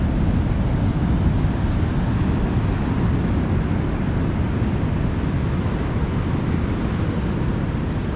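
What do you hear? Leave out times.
Steady noise of ocean surf breaking on the beach, with wind rumbling on the microphone.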